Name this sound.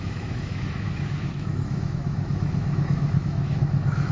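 freight train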